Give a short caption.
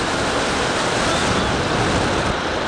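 Steady rushing of water from the Bhagsunag waterfall and its mountain stream.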